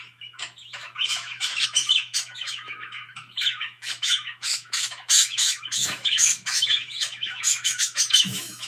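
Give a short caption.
Pet budgerigar warbling: a continuous, fast run of chirps, clicks and squawks with a few short lulls.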